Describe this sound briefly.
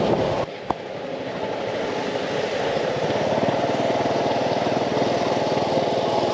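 Small motor scooter engine running steadily while riding through street traffic, with wind and road noise.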